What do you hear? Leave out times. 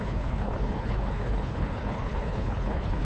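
Steady city street traffic rumble of passing and idling vehicles, with a low steady hum running under it.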